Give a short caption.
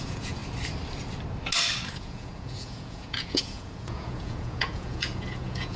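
Flat screwdriver prying the metal retaining spring off a Mercedes W212 front brake caliper: small metal scrapes and clicks.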